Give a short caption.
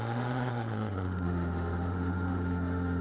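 Gas Gas 450 Wild HP's engine running under way, mostly holding a steady pitch, with the pitch dropping and climbing back several times as the throttle is eased and reopened.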